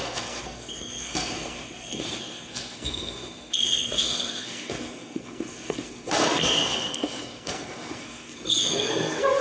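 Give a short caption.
Badminton rally.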